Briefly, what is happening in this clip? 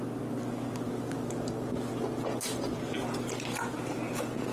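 A mouthful of vinegar-cured mackerel sashimi (shime saba) being chewed close to a lapel microphone.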